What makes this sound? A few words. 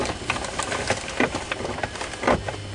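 electric drill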